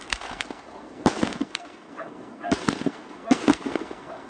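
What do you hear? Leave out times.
Fireworks display.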